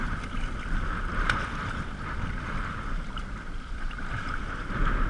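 Wind buffeting the microphone with a low, steady rumble, and small water splashes as hands grab a striped bass in shallow water. There is one sharp tick about one and a half seconds in.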